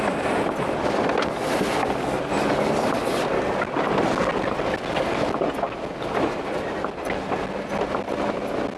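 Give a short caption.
A 4x4 crawling over a rough, rocky dirt road: many small knocks and rattles from the vehicle body and its load as the tires go over rocks, over a low running noise.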